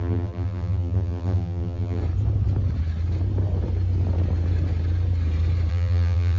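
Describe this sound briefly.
Engine of an off-road side-by-side running steadily as it drives over a rough dirt trail, with wind on the microphone and occasional knocks and rattles from bumps.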